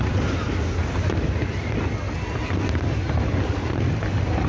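Fireworks display: aerial shells and rockets bursting in rapid, overlapping bangs and crackles over a steady low rumble.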